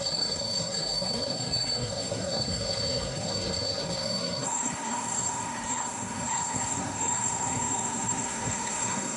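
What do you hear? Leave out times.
Engine lathe turning a forged steel truck axle spindle, the cutting tool shaving the spinning workpiece with a steady high-pitched squeal over the machine's running noise.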